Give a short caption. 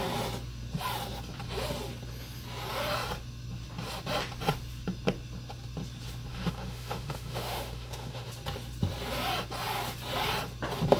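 Fingers rubbing and pressing along a strip of adhesive tape on a wooden tabletop in repeated short strokes, smoothing the layers so they stick together.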